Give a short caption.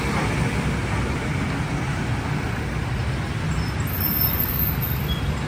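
Road traffic: vehicle engines running steadily in a low rumble.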